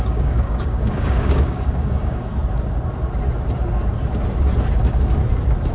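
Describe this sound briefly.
Steady low rumble of a Solaris Urbino 18 IV articulated city bus running, heard from inside the bus.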